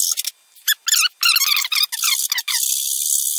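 Metal hand file rasping across the edge of a Nikkor lens aperture ring, cutting a notch. There are several strokes: a long one at the start, a run of shorter ones in the middle, and another long one near the end.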